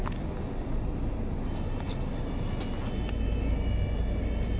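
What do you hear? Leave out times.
Low engine and road rumble of a city bus heard from inside.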